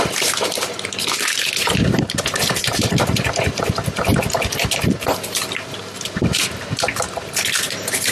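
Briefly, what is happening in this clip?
A block of cheese being grated on a stainless-steel box grater: uneven rasping strokes, with a couple of short pauses.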